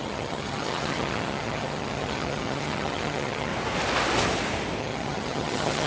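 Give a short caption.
Black Sea surf.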